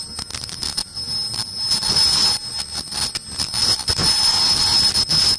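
Automatic face mask making machine's ear-loop unit running: a steady high-pitched whine under rapid, irregular mechanical clicking and clacking.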